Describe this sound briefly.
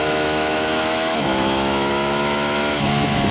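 Onboard sound of a Ducati 1199 Panigale's L-twin engine at track speed, its note climbing under throttle and dropping back several times as the bike is ridden through corners.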